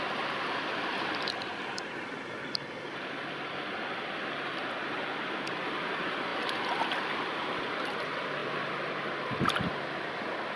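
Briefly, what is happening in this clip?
Steady rush of flowing river water.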